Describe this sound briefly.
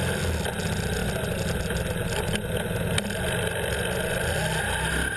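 BMW R 1150 GS's boxer twin engine running as the motorcycle rides along at low speed, heard close up from beside the engine. The engine note rises and falls several times as the bike accelerates and eases off, with brief drops in loudness between the rises.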